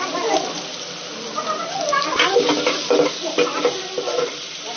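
Food frying in a large aluminium pot over a wood fire, sizzling steadily while it is stirred. A run of scrapes and clinks comes in the middle as the spoon works against the pot.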